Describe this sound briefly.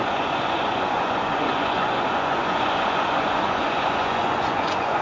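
Boeing 747-400's four jet engines running steadily at low power, an even roar with no rise or fall.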